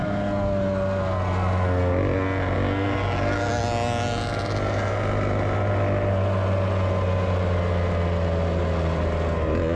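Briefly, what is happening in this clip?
On-board sound of a 125cc motocross bike's engine at race pace, its pitch rising and falling as it is revved and shifted, with sharp drops in pitch a few times where the throttle is chopped.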